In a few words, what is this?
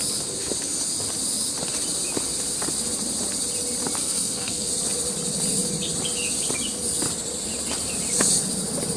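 insects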